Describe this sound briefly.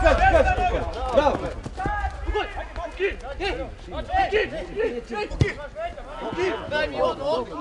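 Voices shouting and calling across a football pitch during play, in bursts, over a steady low rumble, with a few sharp knocks.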